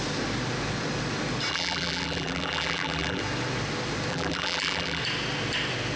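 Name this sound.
hammer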